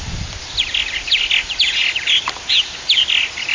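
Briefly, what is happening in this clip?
Purple martins calling at a colony house.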